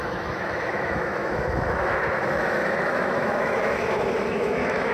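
Jet noise of an F-22 Raptor's two Pratt & Whitney F119 turbofan engines, a steady rushing rumble that grows louder about two seconds in.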